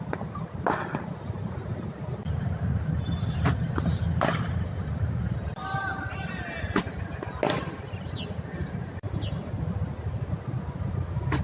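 Cricket ball cracking off a bat in net practice: three loud, sharp cracks about three seconds apart, each just after a softer knock, over a steady low rumble.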